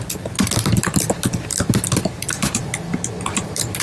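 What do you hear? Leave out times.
Computer keyboard typing in quick, irregular runs of keystrokes, with a couple of short pauses.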